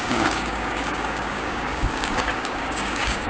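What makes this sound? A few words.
bubble wrap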